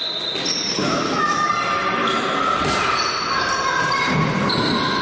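Basketball game in a sports hall: sneakers squeaking on the court in many short high squeaks, with the ball bouncing on the floor a couple of times.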